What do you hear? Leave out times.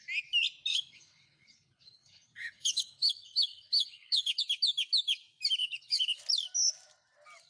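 Oriental magpie-robin singing in loud whistled phrases. It opens with rising notes.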